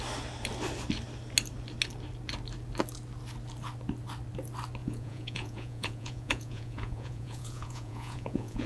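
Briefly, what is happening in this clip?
Close-miked biting and chewing of a protein cookie: a bite.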